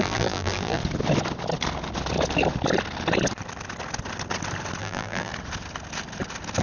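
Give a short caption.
Handling noise from an inflatable G7 Pod portaledge being deflated, folded and rolled up: irregular rustling and knocking of the nylon mattress and clipped-on gear.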